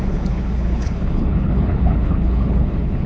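Steady low vehicle rumble, with a couple of faint light clicks about half a second and a second in.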